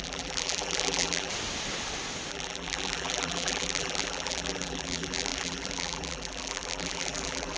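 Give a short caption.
Sea surf and wind on a beach: a steady rushing noise that swells and eases slowly, with wind buffeting the microphone.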